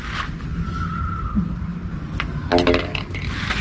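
A single sharp click of a mini-golf putter striking the ball, followed moments later by a brief loud vocal exclamation.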